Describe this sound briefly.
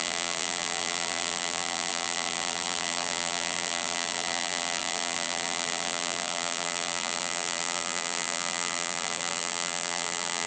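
Jensen model 70 ball-raced toy steam engine running flat out at a steady speed, its hum held at one pitch under a loud hiss of steam.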